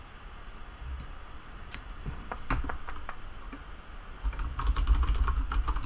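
Computer keyboard typing: a few scattered keystrokes, then a quicker run of keystrokes in the last two seconds.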